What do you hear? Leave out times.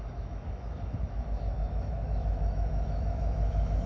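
EMD SD70ACe diesel-electric locomotive's 16-cylinder two-stroke engine rumbling as it approaches at the head of a freight train, growing steadily louder.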